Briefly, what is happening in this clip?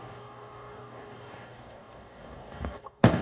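A bowling alley's steady low hum.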